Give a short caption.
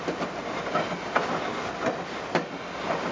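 Heritage passenger train rolling along the track, heard from the rear car. Its wheels give a steady rumble and rattle over the rails, with irregular clicks and a few sharper knocks.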